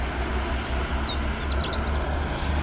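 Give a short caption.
Chestnut-eared bunting singing.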